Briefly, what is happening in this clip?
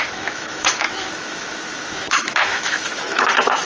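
Fine-pointed parchment-craft scissors snipping through perforated parchment paper: sharp, irregular clicks, some single and some in quick clusters.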